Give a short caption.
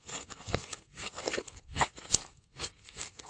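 Glossy slime being squished, folded and stretched by hand, giving a string of irregular wet clicks and pops.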